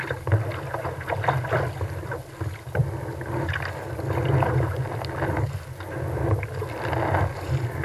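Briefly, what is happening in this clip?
Choppy sea water sloshing and slapping against the hull of an ocean kayak running downwind, with irregular splashes from paddle strokes over a steady low rumble.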